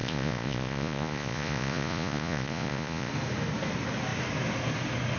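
Steady low engine drone of a motorised sailing junk passing close by on the harbour, over a constant hiss.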